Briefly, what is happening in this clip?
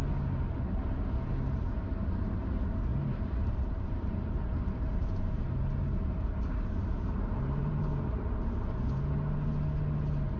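Steady road and engine rumble of a car cruising on a highway, heard from inside the cabin.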